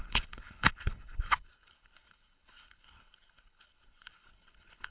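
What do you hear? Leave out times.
Mountain bike riding over rough ground, heard through a bike- or body-mounted action camera.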